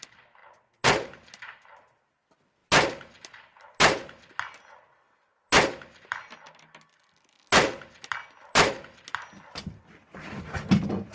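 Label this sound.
rifle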